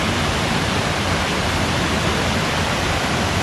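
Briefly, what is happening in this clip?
Steady rush of water from a shallow stream running over rocks below small waterfalls, an even noise without change.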